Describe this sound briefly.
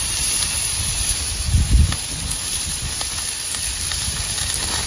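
Meat-and-onion skewers sizzling on a wire grill over campfire embers.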